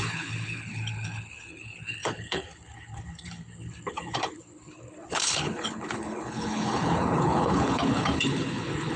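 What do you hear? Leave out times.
A motor vehicle engine running nearby fades away.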